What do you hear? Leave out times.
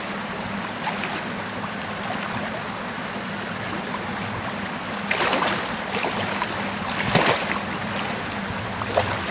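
River water flowing steadily over a shallow rocky bed.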